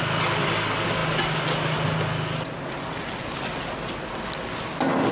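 Wet squelching and rustling of salted napa cabbage being tossed and rubbed with red chili seasoning paste and chives by rubber-gloved hands in a large stainless-steel bowl. A low steady hum runs underneath and stops about two seconds in, and there is a short loud sound near the end.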